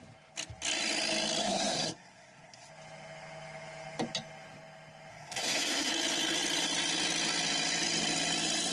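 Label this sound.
wood lathe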